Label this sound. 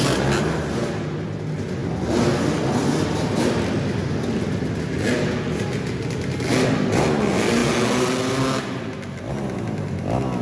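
ATV engine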